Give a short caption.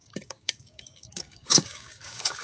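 Bare hand kneading raw beef with sliced onions, spice pastes and oil in a metal karahi.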